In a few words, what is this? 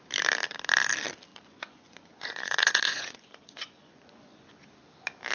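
file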